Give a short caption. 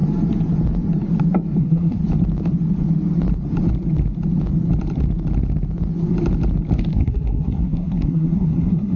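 Riding noise from a mountain bike in motion: steady wind rumble on the camera microphone and the tyres running over pavement, with scattered small clicks and rattles over bumps.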